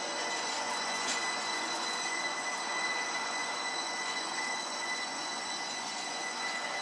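Streetcar turning through a tight curve at low speed: a steady high-pitched squeal from its wheels on the curved track, over an even rolling hiss.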